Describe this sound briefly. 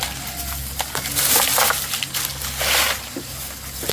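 Soft rustling and scattered light clicks of hands sorting and gathering a bundle of fern shoots in a woven basket.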